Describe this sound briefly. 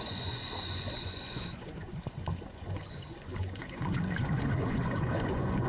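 Scuba diver breathing through a regulator in slow, repeating breaths. Each inhale is a short hiss with a high whistle, and each exhale is a longer gurgling rush of bubbles. There are about four breath cycles.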